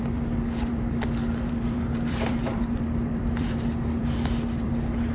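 Baseball trading cards being slid and flipped against one another by hand, soft papery brushes about every second, over a steady low hum.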